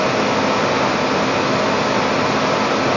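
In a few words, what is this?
ventilation fan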